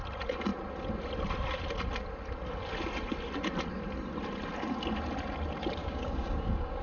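Water trickling and lapping, with scattered light clicks and knocks.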